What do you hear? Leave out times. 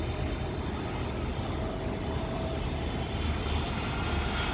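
Boeing 777-300ER's GE90 turbofan engines on final approach: a jet whine and roar that grows louder as the airliner passes low overhead, its pitch falling slightly.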